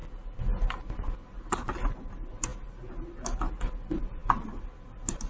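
Irregular clicks and taps of a computer keyboard and mouse.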